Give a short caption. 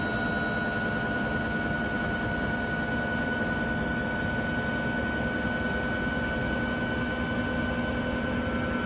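Multirotor drone's motors and propellers whining steadily.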